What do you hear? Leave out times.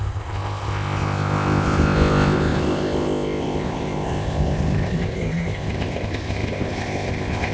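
Diesel tractor engines, a Sonalika DI 50 three-cylinder and the rival tractor chained to it, running at full throttle under heavy load in a tug of war.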